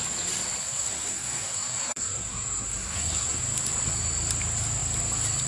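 Insects, a steady high-pitched trill, over a low hum that grows louder about two seconds in.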